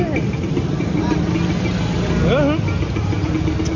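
Steady low rumble of an idling engine in street noise, with voices speaking briefly over it near the start and again about two and a half seconds in.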